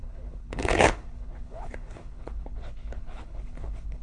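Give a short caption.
A deck of tarot cards being shuffled by hand, a steady run of quick card clicks and rustles.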